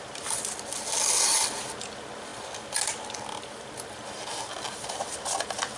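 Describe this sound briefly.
Masking tape being pulled off the roll and torn while it is pressed around a motorcycle mirror housing: irregular short rips, rustles and handling clicks.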